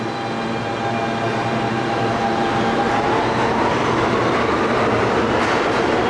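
Pullman-Standard R46 subway train pulling out of the station and speeding up, growing louder. From about two and a half seconds in, a whine climbs steadily in pitch as it gathers speed, and a few wheel clacks come near the end.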